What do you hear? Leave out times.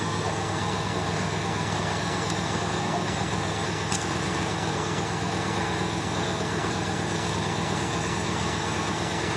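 Lxd2 narrow-gauge diesel-hydraulic locomotive's engine running steadily under heavy load as it struggles on wet rails to pull four empty standard-gauge wagons on transporters.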